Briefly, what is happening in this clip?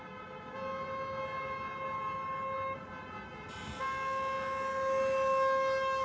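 Car horns of a passing convoy held in long, steady blasts.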